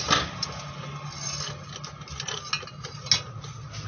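Metal hand tool clinking and scraping on the car's underbody parts while working on the engine-mount bolts, with two sharper clinks, one just after the start and one near the end, over a steady low hum.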